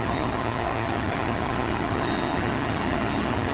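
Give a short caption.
Diesel freight locomotive hauling a train of covered steel coil wagons, its engine running with a steady low rumble that grows slightly louder as it approaches.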